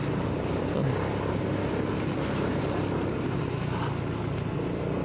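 Honda Forza 300's single-cylinder scooter engine running steadily at low speed in slow traffic, a constant drone over steady road noise.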